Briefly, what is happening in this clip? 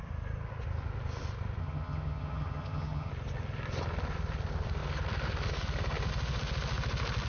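A small motor scooter's engine approaching, growing steadily louder until it runs close by with a fast, even putter.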